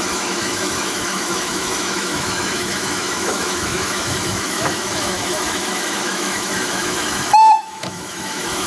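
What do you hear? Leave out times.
Steam locomotive (SR U class 2-6-0 No. 1638) standing with a steady hiss of escaping steam.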